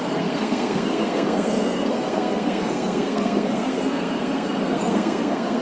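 Escalator running steadily, heard while riding it down, over the even background noise of a large airport terminal hall. A faint steady high tone sits over the noise throughout.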